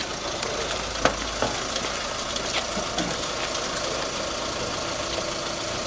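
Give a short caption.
A vehicle engine idling steadily.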